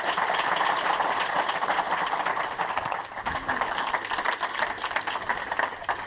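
Audience applauding, with dense, even clapping that fades near the end. A few low bumps a little past the middle, as the camera is handled.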